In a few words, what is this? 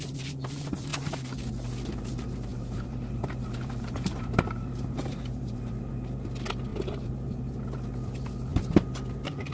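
orbital sander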